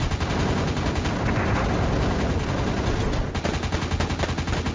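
Rapid small-arms and machine-gun fire, many shots in quick succession with no real break.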